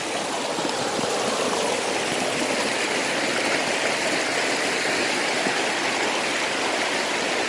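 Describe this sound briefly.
Mountain stream running in shallow riffles over smooth bedrock.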